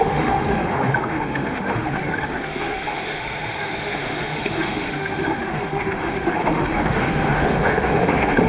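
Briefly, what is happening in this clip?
A scuba diver breathing underwater through a regulator.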